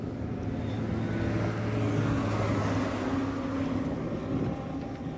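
A motor vehicle going past: a steady engine hum under tyre and road noise that swells to a peak about two to three seconds in, then fades.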